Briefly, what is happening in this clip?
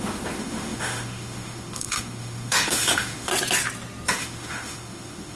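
A metal ladle clinking, with irregular sharp knocks, against a ceramic bowl as chicken feet and dark broth are ladled in.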